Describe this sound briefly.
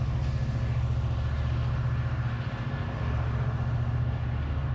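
A large engine running steadily with a deep, even rumble.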